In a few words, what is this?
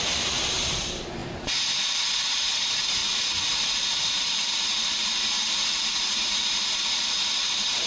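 factory machinery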